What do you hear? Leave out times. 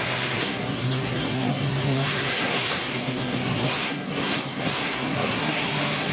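Engine of an old panel delivery truck running as the truck is driven slowly away, a steady low engine note.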